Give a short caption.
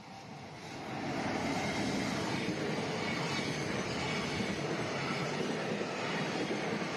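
Freight train passing close by.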